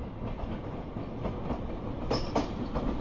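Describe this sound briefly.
Electric train passing close at speed.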